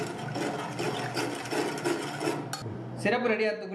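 Steel spoon stirring in a stainless steel saucepan of sugar syrup, metal scraping and clinking against the pot's side and bottom; it stops after about two and a half seconds.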